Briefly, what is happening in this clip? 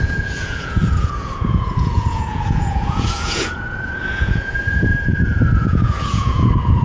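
A siren wailing in slow cycles.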